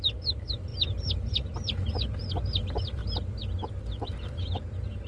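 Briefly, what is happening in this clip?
Newly hatched chicks peeping in a rapid stream of short, high, falling chirps.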